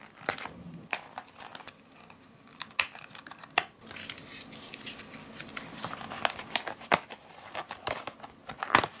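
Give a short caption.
Die-cut paper-craft cardboard pieces being pressed out of a printed card sheet and handled: crinkling and tearing of thin card with many irregular sharp snaps and clicks.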